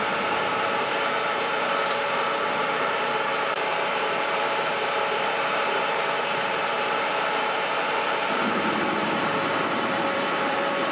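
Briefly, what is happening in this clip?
Metal lathe running under power feed, turning down a weld-built-up carbon steel shaft: a steady machine whine with constant tones over an even noise.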